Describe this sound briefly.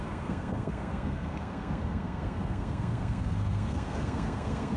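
TriMet WES diesel multiple-unit commuter train pulling away, a steady low rumble of its engine and wheels.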